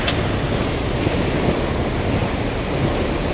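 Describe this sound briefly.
A vehicle driving on a dirt road in strong wind: a steady noise of tyres, road and wind, with a few small knocks here and there.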